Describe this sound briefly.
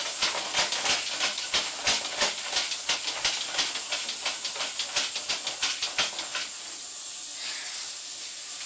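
Sewer inspection camera's push cable being fed along a 4-inch cast iron drain line: a fast run of clicks and rattles over a steady hiss.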